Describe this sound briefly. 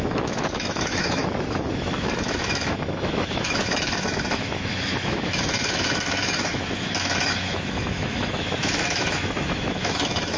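Truck-mounted borewell drilling rig running at work: a loud, steady engine drone under a dense, rapid knocking from the drill string.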